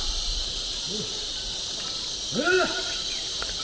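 Steady high chirring of insects such as crickets over the field. Two short calls in a person's voice, each rising and falling in pitch, come about one and three seconds in; the second is louder.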